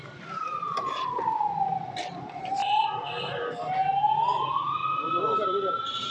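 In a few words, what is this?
siren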